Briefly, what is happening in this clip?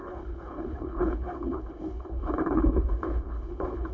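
Water rushing and splashing past the hulls of an A-Class catamaran under sail, with low wind rumble on the microphone, rising and falling in waves.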